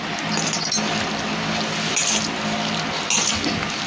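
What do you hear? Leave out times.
Fingers mixing rice and chicken curry on a steel plate: soft wet squishes with scattered sharp clicks and clinks against the metal.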